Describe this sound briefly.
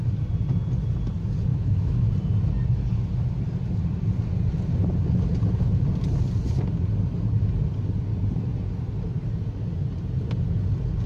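Steady low rumble of a car's engine and tyres, heard from inside the cabin while driving slowly on a paved road.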